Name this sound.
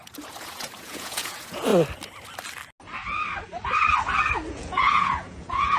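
screaming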